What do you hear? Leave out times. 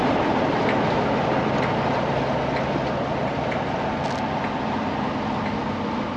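Class 47 diesel locomotive's Sulzer twelve-cylinder engine running with a steady low drone, slowly growing fainter.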